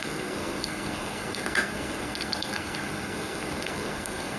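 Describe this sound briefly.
Ragdoll cat crunching dry kibble from a stainless steel bowl: scattered short crisp crunches.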